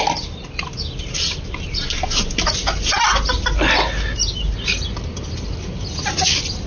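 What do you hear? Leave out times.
Chickens clucking as they feed, with many quick sharp clicks of pecking at the feed.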